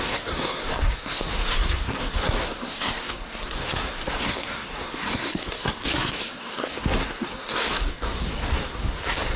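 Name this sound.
footsteps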